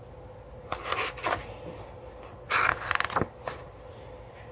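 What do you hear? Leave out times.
Pages of a paperback graphic novel being turned by hand: soft paper rustles and flicks, with several louder page turns.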